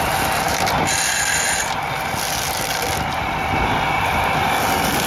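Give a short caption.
Clemens Multiclean trunk-cleaning rotor whirling its nylon cords against young vine trunks and stakes, stripping off the shoots with a steady scraping and thrashing, over the steady running of the MTZ tractor's diesel engine.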